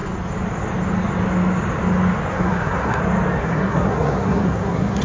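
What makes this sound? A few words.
engine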